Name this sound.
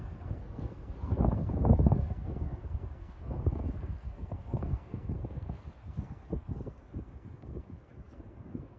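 wind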